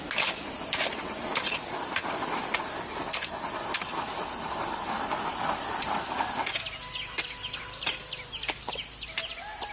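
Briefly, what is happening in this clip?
Birds calling with short whistled notes over a background of sharp ticks and clicks.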